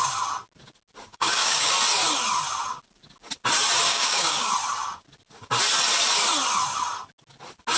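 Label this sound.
circular saw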